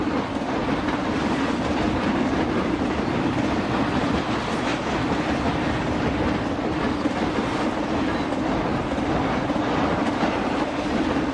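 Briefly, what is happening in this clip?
Long intermodal freight train of spine cars carrying highway trailers rolling past close by. Its steel wheels on the rails make a steady, loud din with a steady low hum in it.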